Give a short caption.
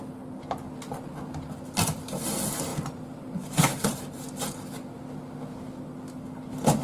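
Kitchen knife dicing a Japanese long onion (negi) on a cutting board.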